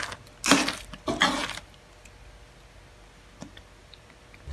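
A spoon stirring thick spaghetti sauce in a pan: three stirring strokes in the first two seconds, then near quiet, with a low hum starting near the end.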